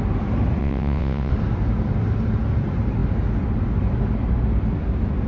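Steady low rumble of road and engine noise inside a car cabin while driving at highway speed.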